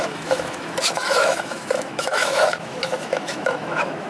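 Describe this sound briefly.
Metal spoon scraping and clinking against an aluminium pot as fried squid is stirred and scooped, with irregular sharp knocks of metal on metal.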